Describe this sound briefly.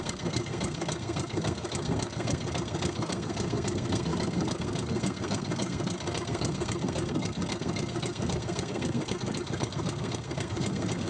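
Small engine of a motorized outrigger boat idling steadily, a fast, even putter.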